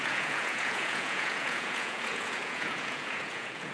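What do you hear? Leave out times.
Audience applauding.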